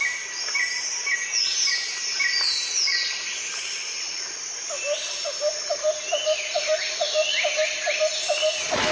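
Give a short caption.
Background nature-ambience soundtrack.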